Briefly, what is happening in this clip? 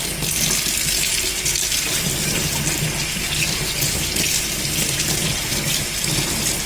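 Kitchen tap running steadily, its stream splashing over a dishwasher's metal mesh filter plate into a stainless steel sink as the filter is rinsed clean of deposits.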